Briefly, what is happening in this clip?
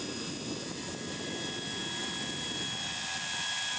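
Hurricane 550 radio-controlled model helicopter in flight.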